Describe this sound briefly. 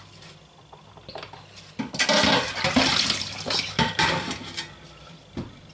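A metal muffin tin being washed in a stainless-steel sink: water splashes and pours off as the tin is lifted out of the soaking water, with a few knocks of metal on metal.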